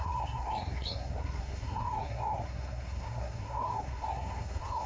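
Birds calling: many short rising-and-falling notes, several a second and overlapping, with a few higher chirps about a second in, over a steady low rumble.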